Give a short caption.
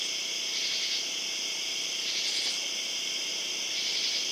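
A chorus of night insects, crickets among them, trilling steadily in a high pitch.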